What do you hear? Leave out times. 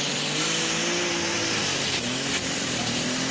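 Light super stock pulling tractor's engine at full throttle hauling the sled down the track: the engine note climbs as it launches.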